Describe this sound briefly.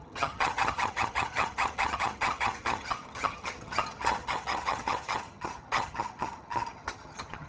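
Airsoft guns firing long full-auto bursts, a fast, even clatter of shots.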